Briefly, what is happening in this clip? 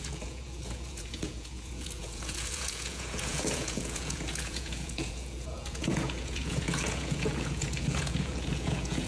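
Soft, dried pasted-powder reform blocks being crushed and crumbled in bare hands.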